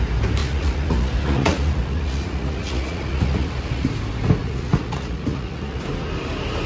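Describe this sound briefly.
Boxed fireworks being handled and put into a cardboard carton: a scatter of light knocks and thuds from cardboard packs against the box.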